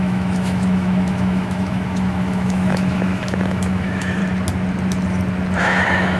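An old dog with only a few teeth chewing a crunchy treat: scattered small crunching clicks, with a short breathy noise near the end.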